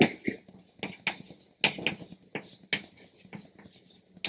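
Chalk writing on a chalkboard: a string of faint, irregular short taps and scratches, about three a second, as the chalk strikes and drags across the board.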